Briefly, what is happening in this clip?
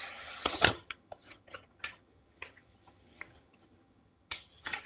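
Hands handling an iPad Pro's box and packaging.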